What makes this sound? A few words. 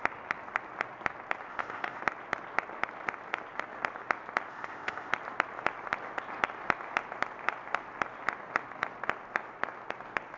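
applause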